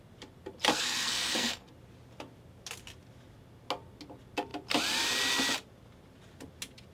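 Cordless drill/driver backing screws out of a sheet-metal appliance case: two runs of about a second each, the motor whine rising quickly and then holding steady, with light clicks between them.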